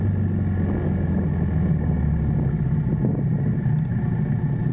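Motorcycle engine running steadily while riding uphill, its low note shifting a little under three seconds in.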